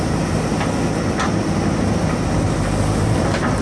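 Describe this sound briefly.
Diesel engine of a JCB 3DX backhoe loader running steadily while the backhoe arm digs.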